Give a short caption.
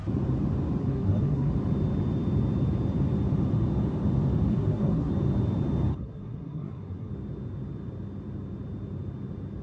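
Cabin noise of a turboprop airliner in flight: a steady engine and propeller drone with a low hum. It steps between louder and quieter stretches a few times, and a few faint clicks come through in the quieter middle part.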